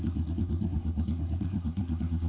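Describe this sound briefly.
Kawasaki Vulcan S 650's parallel-twin engine idling steadily through a catalytic-converter-delete Orion aftermarket exhaust, a loud, even low exhaust note.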